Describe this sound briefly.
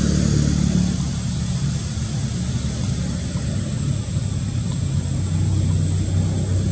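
A motor vehicle's engine running.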